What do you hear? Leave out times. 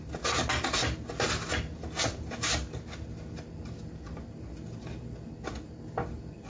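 Potato being sliced on a plastic mandoline slicer.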